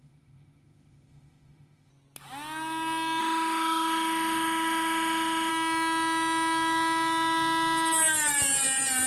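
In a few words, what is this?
mini grinder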